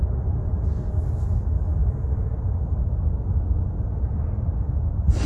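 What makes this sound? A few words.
outdoor ambience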